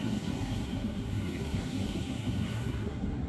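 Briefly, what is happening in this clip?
JR 205-series electric commuter train (KRL) coming into the platform: a low rumble.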